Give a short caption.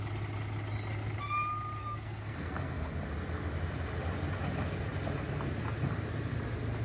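Heavy diesel truck engines labouring uphill on a hairpin bend.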